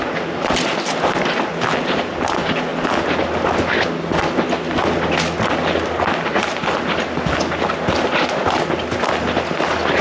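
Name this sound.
footsteps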